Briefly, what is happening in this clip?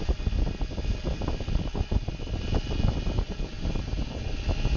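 Sieg KX3 CNC milling machine cutting an aluminium part with a small end mill: steady spindle motor whine with several high tones over a dense low rumble, running without pause as the cut goes on.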